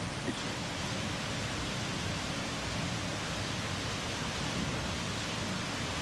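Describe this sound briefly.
Loud, steady rush of a waterfall's falling water, an unbroken wash of noise with no distinct splashes or breaks.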